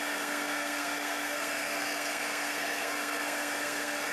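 Handheld craft heat gun running steadily, an even rush of blown air with a steady low hum, drying freshly applied chalk paste on a silkscreened sign.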